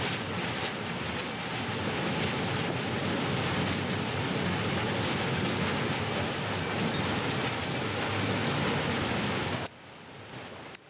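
Dense, steady hiss of hundreds of rockets streaking overhead at once, with scattered pops and crackles. The noise drops sharply about nine seconds in.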